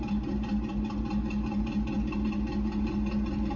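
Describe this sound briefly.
A 1978 Chevy K10's 350 small-block V8 runs through long-tube headers, an H-pipe and Black Widow 300 mufflers, with no catalytic converters. It starts with a lopey hot-rod idle, picks up to a steady 2000 rpm.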